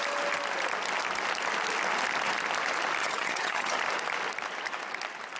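Audience applauding, a dense crowd of hand claps that fades away near the end.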